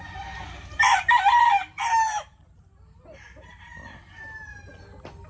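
A gamefowl rooster crowing once, loudly, starting about half a second in and lasting about a second and a half with a short break near its end. Fainter chicken clucks and calls follow.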